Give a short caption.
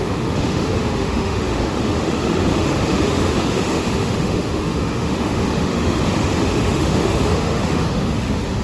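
Heavy surf breaking over rocks and washing up the sand.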